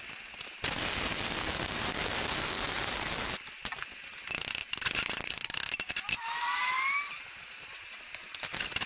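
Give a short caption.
Stick (arc) welding.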